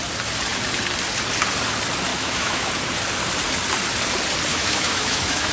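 Small waterfall splashing: a steady hiss of falling water.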